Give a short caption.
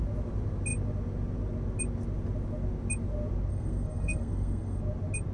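Truck engine running steadily with road rumble while driving, heard from inside the cab.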